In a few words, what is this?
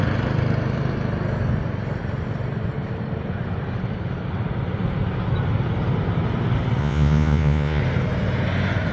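kart engine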